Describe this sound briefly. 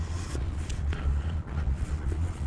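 Footsteps scuffing along a dirt trail strewn with dry leaves, a scratchy crunch at about walking pace, over a steady low rumble of wind and handling on a body-worn action camera.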